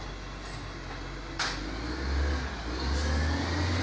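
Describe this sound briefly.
Side-loader garbage truck working along the street, its engine revving up and falling back several times as it pulls ahead and stops, with air-brake hisses and squeals.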